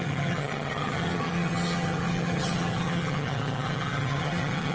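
Off-road vehicle's engine running steadily, heard from inside the cab; its revs step up slightly about half a second in and then hold.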